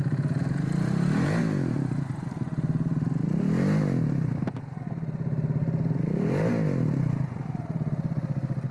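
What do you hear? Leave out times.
KTM Duke 690's single-cylinder LC4 engine idling through an Akrapovic exhaust with the dB killer removed.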